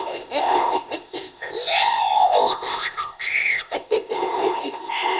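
Baby laughing in runs of quick short bursts, with a long high squeal about one and a half seconds in.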